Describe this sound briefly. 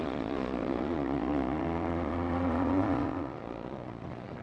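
Dirt bike engine running under load on the trail, its revs climbing and dropping again and again with the throttle.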